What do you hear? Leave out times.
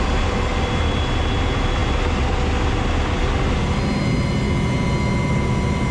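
EH-101 Merlin helicopter in flight, heard from the cockpit: steady engine and rotor noise with a deep rumble and a thin, steady high whine, in several spliced stretches.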